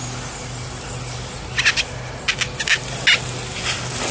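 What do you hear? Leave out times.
Fork working through ramen noodles in a foam instant-noodle cup.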